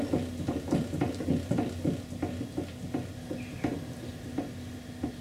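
Dirt bike rear shock linkage knocking in light, quick clicks, about three a second, as the rear wheel is pulled up and let down on a stand. The knocking is free play in the lower shock linkage bearing.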